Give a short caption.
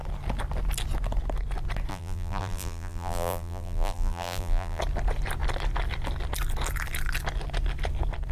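Close-miked chewing and biting of steamed shrimp dumplings (har gow), with many small mouth clicks over a steady low hum.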